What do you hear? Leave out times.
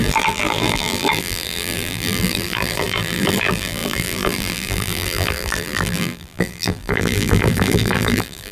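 Planed pine 2x4 pieces being set down and stacked on one another.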